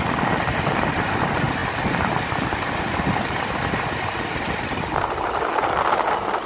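Motorcycle engine running steadily while riding along a road, mixed with rushing wind and road noise.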